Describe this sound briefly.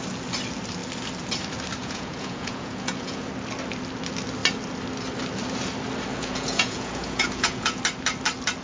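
Pan-fried pork and beef buns sizzling in oil on a large flat griddle.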